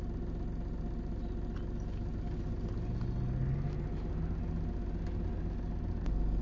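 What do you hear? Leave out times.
Car engine and road noise heard from inside the cabin, a steady low rumble that rises in pitch a few times.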